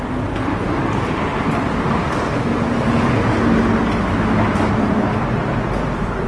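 Street traffic: a motor vehicle going by, its engine and tyre noise growing to a peak about midway and then easing off.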